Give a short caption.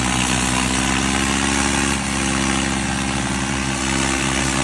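John Deere farm tractor's diesel engine held at high revs, running steadily with small changes in pitch, while its rear tyres spin in place in a burnout, with a hiss of tyre scrub over the engine.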